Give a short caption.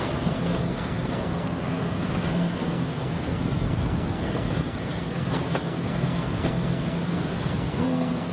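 Outboard boat motor running steadily at low speed, a constant low hum, with wind buffeting the microphone and water noise.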